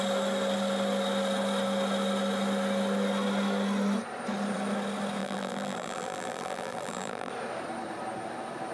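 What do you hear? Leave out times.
Bridgeport milling machine running, its carbide end mill taking a light skim cut along the edge of a locomotive crosshead.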